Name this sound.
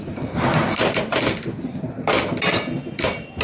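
spatula scraping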